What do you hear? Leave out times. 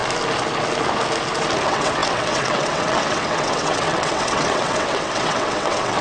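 Steady bubbling hiss of a steel pot of green vegetables boiling on a charcoal fire.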